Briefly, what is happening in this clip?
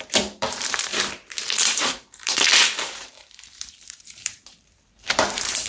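Hands kneading, stretching and folding crunchy slime studded with small beads.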